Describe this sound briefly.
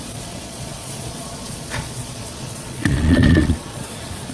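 Diced onion and bell pepper sizzling steadily in a frying pan over a gas flame.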